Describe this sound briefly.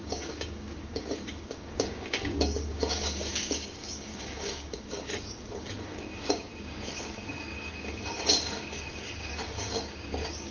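Whole coriander seeds pushed by hand off a steel plate, pattering faintly into a stainless steel bowl with scattered small clicks.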